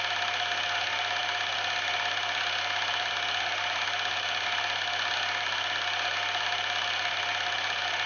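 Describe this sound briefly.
A steady, unchanging mechanical whirring hum with a few constant tones, like a small motor running.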